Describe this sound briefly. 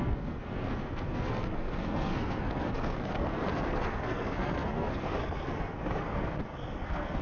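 Strong wind buffeting the microphone over the jet noise of a formation of BAE Hawk jets passing overhead.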